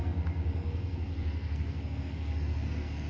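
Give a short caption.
Vehicle engine idling, a steady low hum that holds level throughout.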